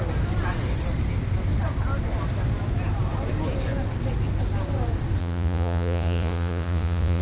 成功國宅, Taipei City - Vendors
Vendors
Binaural recordings
Sony PCM D100+ Soundman OKM II
Taipei City, Taiwan, 17 July 2015